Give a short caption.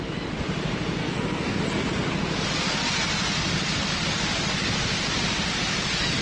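Wind buffeting the microphone outdoors.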